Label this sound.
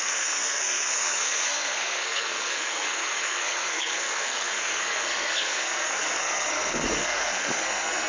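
ambience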